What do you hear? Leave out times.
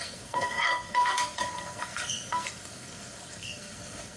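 Steel bowl clinking and scraping against the rim of a steel frying pan as cooked chicken and its water are tipped in, several ringing metal knocks over a low frying sizzle.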